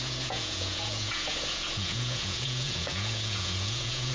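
Battered chicken pieces deep-frying in hot oil, with a steady sizzle. A few light clinks come from hands working in a stainless steel mixing bowl.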